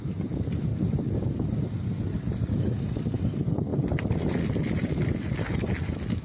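Bicycle riding along, with a steady low rumble of wind on the microphone and tyres rolling over paving. A gritty crackle of tyres on gravel runs through the middle, easing off on smooth asphalt near the end.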